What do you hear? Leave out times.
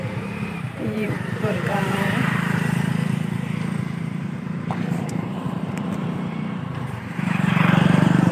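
Motorcycle engine running as it rides past.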